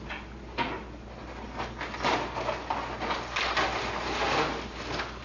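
Plastic bag being handled and opened: irregular crinkling and rustling with a few sharp clicks, busiest and loudest in the second half.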